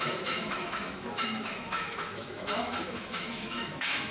Derb Anbou, Marrakech, Marokko - metal workers
Lot of small workshops where they work with metal. Recorded with Sony PCM D-100 with built-in microphones
Marrakech, Morocco, 28 November 2018